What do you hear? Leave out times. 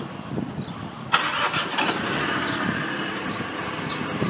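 Irregular footsteps with a few small high chirps.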